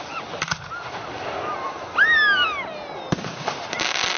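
Aerial fireworks shells bursting: a quick pair of bangs about half a second in and a sharper report past three seconds, then a rapid crackling of many small reports near the end. Around two seconds in, a high whoop falls in pitch over the background noise.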